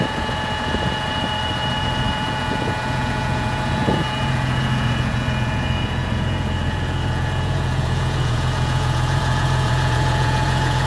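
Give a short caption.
Diesel engine of a 2013 Massey Ferguson 6465 Dyna-6 tractor idling steadily.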